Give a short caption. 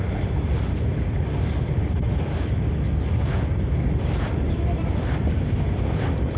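Wind buffeting the microphone, a steady low rumble.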